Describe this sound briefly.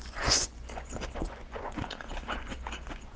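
Close-miked wet chewing and biting of spicy steamed monkfish with thin wheat noodles, a steady run of small mouth clicks.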